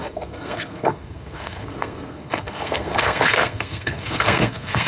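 Paper pages of an old model railway book being turned by hand, rustling softly. One page sweeps over with a longer swish about three seconds in, and a sharp tap comes about a second later as it is laid flat.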